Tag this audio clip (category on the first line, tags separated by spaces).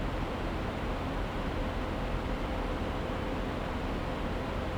Sound effects > Other mechanisms, engines, machines
airflow household machine foley humming fan home hum